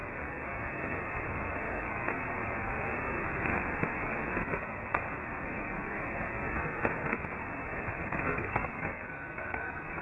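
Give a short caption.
Shortwave receiver in upper sideband on the E06 numbers station.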